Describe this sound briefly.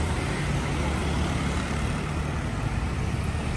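Tanker truck's diesel engine running as it drives past in busy street traffic, a steady low drone mixed with the noise of cars and motorbikes.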